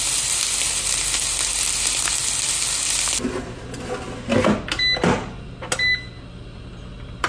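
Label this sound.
frying pan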